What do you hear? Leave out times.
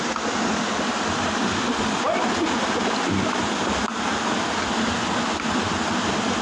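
Small waterfall pouring steadily into a rock pool, a constant rush of water.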